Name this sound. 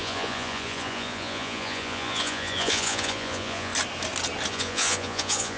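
plastic plate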